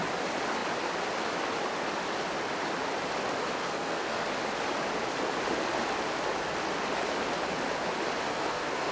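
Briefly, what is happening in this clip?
Steady rushing of a river flowing past close by.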